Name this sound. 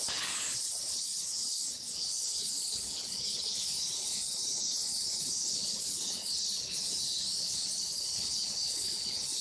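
welding torch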